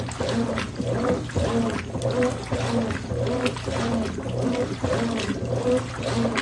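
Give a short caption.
Consul 13 kg top-load washing machine agitating a load of bath towels in water.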